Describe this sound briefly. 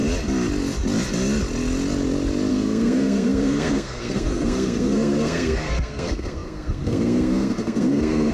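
Yamaha YZ250 two-stroke dirt bike engine ridden along a rough trail, its pitch rising and falling continuously as the throttle is opened and closed, with a couple of brief lulls when it is shut off.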